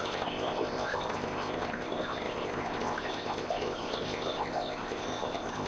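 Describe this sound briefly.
Steady rush of a waterfall and rocky stream, with scattered small splashes and knocks.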